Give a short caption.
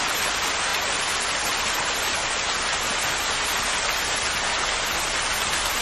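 Steady soothing noise of the kind played to settle a colicky baby: an even, unbroken hiss with a low rumble underneath.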